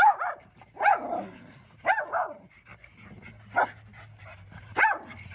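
Dogs barking: five short, separate barks spaced roughly a second apart.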